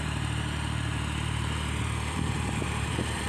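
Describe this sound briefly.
John Deere 301A industrial tractor's engine running steadily as the tractor drives up and pulls alongside, getting gradually louder as it comes closer.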